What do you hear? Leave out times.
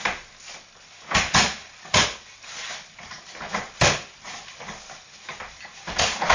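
Boxing gloves striking punch mitts: sharp slaps in irregular combinations, often two or three in quick succession, with short pauses between.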